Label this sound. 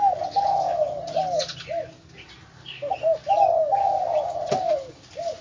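dove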